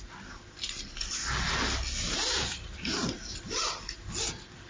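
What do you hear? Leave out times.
Stretch fabric graphic rustling and rubbing as it is pulled taut and smoothed by hand over the aluminium tube frame of a tension fabric display, in short, irregular scrapes.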